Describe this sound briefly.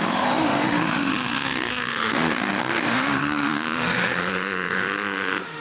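Kawasaki KX250F single-cylinder four-stroke motocross bike revving up and down as the rider works the throttle around the track, the engine note rising and falling over and over.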